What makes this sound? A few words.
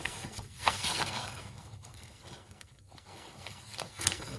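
paper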